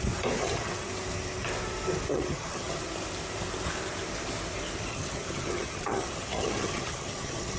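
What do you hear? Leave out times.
Chicken pieces in a spiced yogurt masala sizzling as they fry in a non-stick pan, stirred with a wooden spatula: a steady sizzle with scattered scrapes and knocks of the spatula against the pan.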